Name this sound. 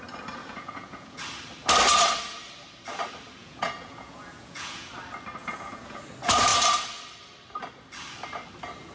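barbell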